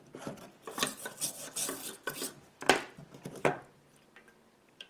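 Small brush and metal parts scraping and stirring in a small metal can of paint thinner, then two sharp metallic clinks about three quarters of a second apart as the repulsion-induction motor's short-circuiting necklace is lifted out against the can, followed by a few faint ticks.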